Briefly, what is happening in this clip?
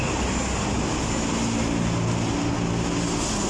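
City street traffic: motor vehicles running and passing.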